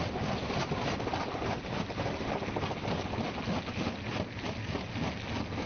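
Stone jaw crusher running, its jaws breaking rock: a loud, steady rumble with dense rapid crunching.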